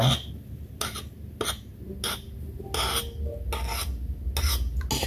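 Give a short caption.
Metal teaspoon stirring powdered veal stock into milk in a bowl, clinking and tapping against the bowl's sides at irregular moments.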